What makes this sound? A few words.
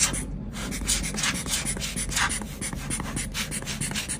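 air blower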